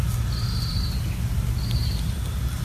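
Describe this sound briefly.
Outdoor park ambience: birds calling.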